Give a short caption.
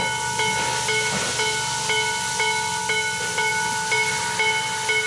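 Western Maryland 1309, a 2-6-6-2 Mallet steam locomotive, hissing loudly as it blows steam from its cylinder cocks, with its bell ringing at a steady beat.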